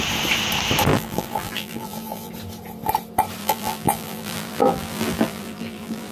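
A knock, then a series of sharp knocks and clinks as a stainless steel mixing bowl is lifted and set down on a silicone pastry mat. The loudest, about four seconds in, rings briefly like metal.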